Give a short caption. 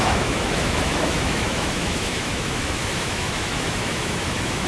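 Thunderstorm ambience.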